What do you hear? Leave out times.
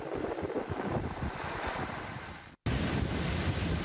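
Rough sea surf breaking against a concrete seawall, with strong wind buffeting the microphone.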